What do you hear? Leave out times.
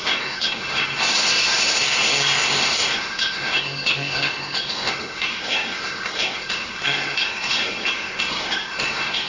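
Ex-Chicago & North Western 4-6-0 steam locomotive No. 1385 sounds its whistle in three long blasts, each longer than the last.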